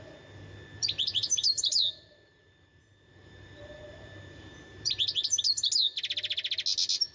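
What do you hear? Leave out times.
European goldfinch singing.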